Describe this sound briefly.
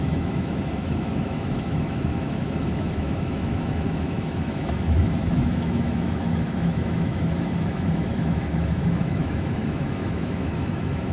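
Steady low road and engine noise inside a moving car's cabin.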